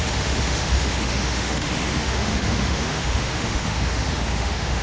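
Steady, even hiss of background noise with a low rumble underneath and no distinct calls, knocks or other events.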